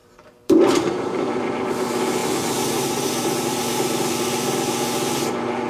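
Drill press spinning a sanding drum, starting abruptly about half a second in, with a rubber crepe cleaning pad pressed against the sandpaper sleeve: a steady rubbing hiss over the motor's hum, dropping back near the end as the pad comes away. The pad is clearing clogged dust from the sandpaper.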